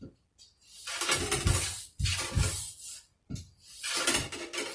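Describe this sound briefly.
A cleaning rod and bore brush scrubbing up and down inside the water-filled barrel of a Traditions Kentucky black powder rifle, scouring out corrosive powder fouling. It makes wet, rasping strokes in three runs.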